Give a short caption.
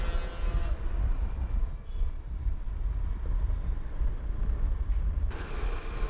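City road traffic heard from a moving two-wheeler.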